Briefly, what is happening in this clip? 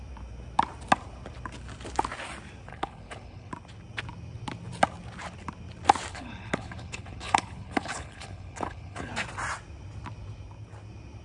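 One-wall handball rally: a dozen or so sharp slaps at irregular intervals as gloved hands strike the small rubber ball and it smacks off the concrete wall and court, with sneaker footsteps and scuffs between hits.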